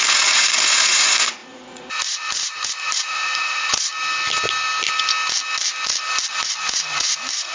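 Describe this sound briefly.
Flux-core wire-feed welder arc sizzling as steel sheet is welded into a box.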